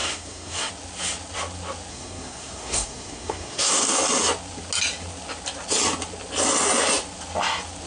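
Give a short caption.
Food sizzling in a pan on a portable gas stove, with chopsticks clicking against a bowl and several loud noodle slurps.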